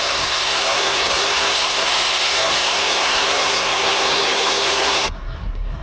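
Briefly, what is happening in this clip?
Handheld hair dryer blowing at full speed.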